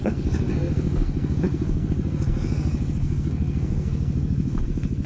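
Honda CB150X motorcycle's single-cylinder engine idling steadily with an even, regular pulse.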